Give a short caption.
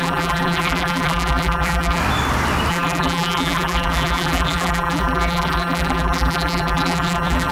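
Steady rush of a small forest waterfall and stream, with scattered bird chirps over it.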